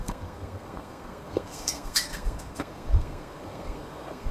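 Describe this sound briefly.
Hands crumbling, scooping and pressing loose potting soil while repotting plants: soft rustling broken by irregular crisp crunches and crackles.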